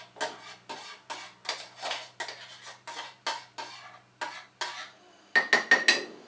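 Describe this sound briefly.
Black milk-frother jug clinking against a ceramic mug as frothy milk is poured and tapped out.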